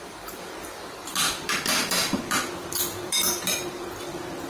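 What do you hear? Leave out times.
Metal fork and spoon clinking and scraping against a plate while scooping rice.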